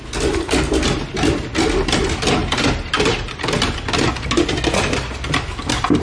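Two miniature dachshunds' paws and claws on bare wooden stair treads as they come down, a quick irregular run of knocks and clicks, about three or four a second. The loudest knock comes near the end.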